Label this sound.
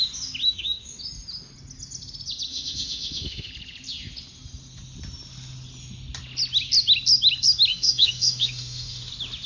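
bird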